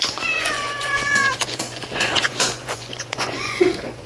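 A stray cat meowing once outside a window screen: a single faint drawn-out call that falls slightly in pitch, followed by a few light clicks.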